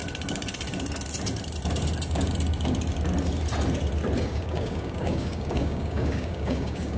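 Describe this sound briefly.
New York, Susquehanna & Western diesel locomotives rolling slowly past at close range.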